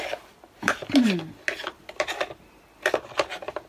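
Clicks, taps and light clatter of small hard craft supplies being picked up, opened and set down on a desk, in several quick clusters.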